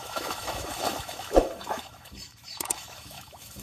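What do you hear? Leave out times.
Wet mud sloshing and squelching as bare hands dig through shallow, duckweed-covered mud.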